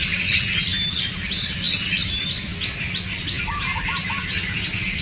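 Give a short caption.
Wild birds chirping and singing over a steady low background rumble.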